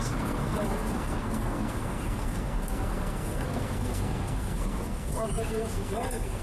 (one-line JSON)
{"title": "Lychakivs'kyi district, Lviv, Lviv Oblast, Ukraine - Vinnikivskiy Market", "date": "2015-04-04 09:15:00", "description": "Among vendors at the sidewalk in front of the market, selling home-grown and -made produce. Binaural recording.", "latitude": "49.84", "longitude": "24.05", "altitude": "312", "timezone": "Europe/Kiev"}